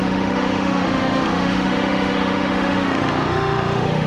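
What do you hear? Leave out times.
Small gasoline engine of a portable flood pump running steadily on the sandbag dike, pumping floodwater out.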